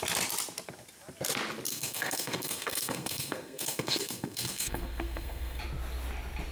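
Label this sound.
ratchet strap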